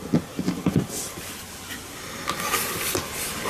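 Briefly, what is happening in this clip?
Light plastic clicks and taps from a hinged stamp-positioning tool and a clear photopolymer stamp as the stamp is placed, pressed and lifted on cardstock.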